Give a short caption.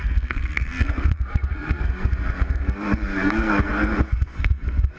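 Motocross bike's engine heard from the onboard camera, revving up and falling back again and again as the rider accelerates and shifts around the track, over a heavy low rumble on the microphone.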